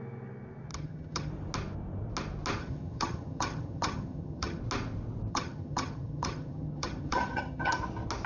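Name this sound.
hand tools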